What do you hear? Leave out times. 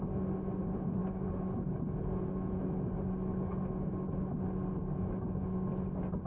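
Running sound heard inside a JR 211 series electric motor car (MoHa 210): rumble of wheels on rail under the hum of its MT61 traction motors and gearing. The hum holds a steady pitch, so the train is at a constant speed.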